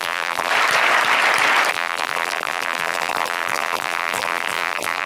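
Audience applause, a dense patter of many hands clapping that dies away near the end.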